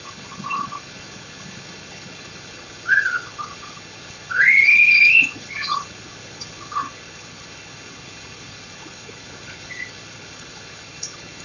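Steady rain falling, with a few short high whistled chirps. One longer rising whistle about four and a half seconds in is the loudest sound.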